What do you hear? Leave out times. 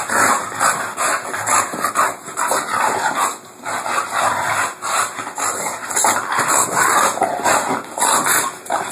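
Two bulldogs play-fighting, making an unbroken stream of short, irregular vocal noises with frequent louder peaks.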